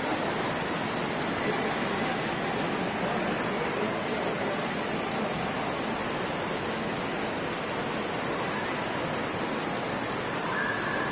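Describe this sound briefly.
Decorative fountain water cascading over sculpted rock and marble statues: a steady, even rush of falling water.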